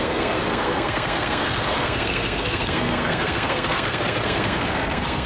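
A helicopter's rotor blades chopping and turbine engine running, loud and steady, cutting in suddenly just after the start.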